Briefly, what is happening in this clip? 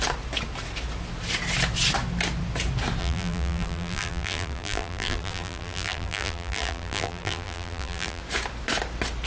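Tarot deck being shuffled by hand: a continuous run of short, irregular card clicks and snaps.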